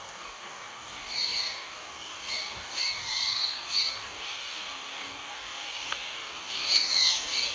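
Birds chirping: clusters of short, high chirps, one spell starting about a second in and another near the end, over a steady faint outdoor hiss.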